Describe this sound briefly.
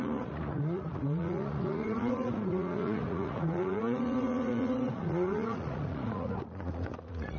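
Two-stroke snowmobile engine running under a rider's throttle.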